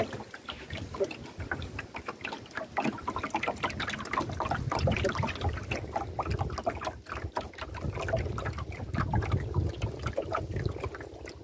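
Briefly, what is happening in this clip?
Water lapping and trickling against the hull of a small wooden canoe, uneven throughout, with many small splashes and knocks.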